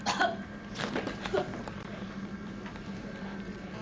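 A young woman's short, hiccup-like choking gasps and coughs in the first two seconds, acted out as if she has swallowed something harmful, over a steady low hum.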